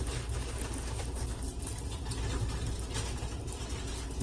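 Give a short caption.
Low steady kitchen hum with faint scattered ticks.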